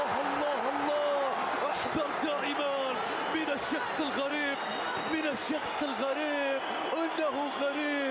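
An Arabic football commentator's voice in excited, drawn-out repeated cries celebrating a goal, over stadium crowd noise.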